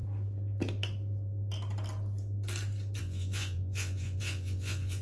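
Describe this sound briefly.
Hand-twisted salt grinder grinding over a bowl in quick crunching clicks, the salt coming out poorly.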